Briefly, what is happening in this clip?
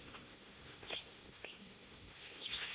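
A steady, high-pitched insect drone, with scattered short chirps over it.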